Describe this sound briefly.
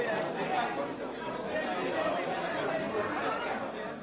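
A group of people talking at once.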